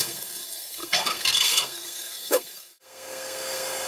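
Tap water running into a sink with dishes clinking, and one sharp, loud clink about two and a half seconds in. About three seconds in, a small handheld vacuum cleaner starts up and settles into a steady whirring hum.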